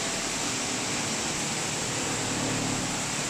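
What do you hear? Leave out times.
Steady, loud noise of an industrial rigid-plastic washing line running: a rushing-water and machinery din with a faint motor hum underneath.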